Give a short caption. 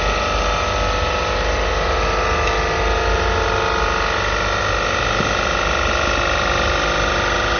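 Refrigeration plant machinery running: motor-driven circulation pumps and a Sabroe screw compressor give a steady hum with several steady whining tones over a low rumble.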